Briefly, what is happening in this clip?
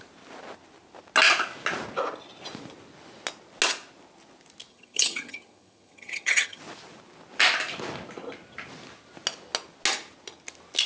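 Raw eggs being cracked on a steel kitchen knife blade over a ceramic plate: a long series of sharp, irregular taps and cracks of eggshell on metal, with the crunch of shells being pulled apart and the odd clink of the knife against the plate.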